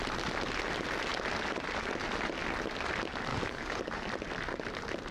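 Audience applauding: dense, steady clapping from many hands, dying away at the very end.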